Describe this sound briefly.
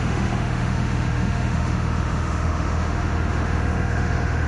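Vehicle engine running steadily with a low, even hum.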